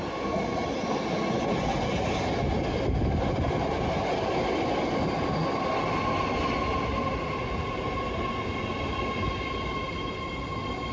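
BART Fleet of the Future subway train running in the tunnel: a steady rumble of wheels on rail with a steady high-pitched whine, and one loud thump about three seconds in.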